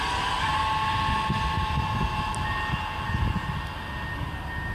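DB Class 442 Talent 2 electric multiple unit pulling away, its drive giving a steady electric whine that fades as the train draws off, over an irregular low rumble.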